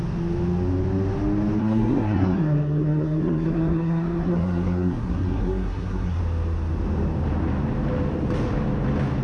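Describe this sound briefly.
Car engine accelerating hard.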